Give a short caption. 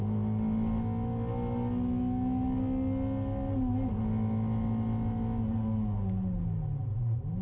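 Toyota MR2's 2ZZ-GE four-cylinder engine heard from inside the cabin, pulling hard through the gears on track.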